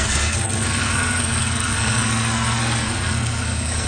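Swapped-in LS V8 in a 1967 Chevrolet C10 idling steadily under the open hood.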